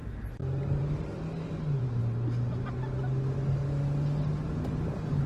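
Car engine running under way, heard from inside the cabin over road noise: a steady low drone whose pitch steps down a little after one and a half seconds in and then holds.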